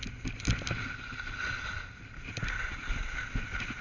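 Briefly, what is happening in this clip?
Wind buffeting a GoPro's microphone while skiing downhill, with skis running and scraping over packed snow.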